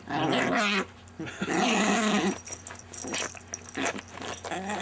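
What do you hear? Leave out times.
Chihuahua growling in short, rasping bouts, about a dozen of them with brief pauses between, while mouthing a person's hands: play-growling during friendly roughhousing, not aggression.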